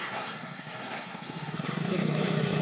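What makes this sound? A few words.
train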